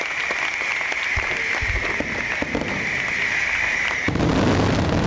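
Fireworks display at full intensity: rapid crackling and bangs over a steady high hiss, with heavier low booms taking over about four seconds in.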